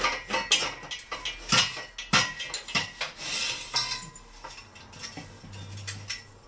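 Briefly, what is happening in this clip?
Steel Acrow prop being put up and adjusted: steel tube and fittings clinking and clanking in repeated clusters of small metal knocks.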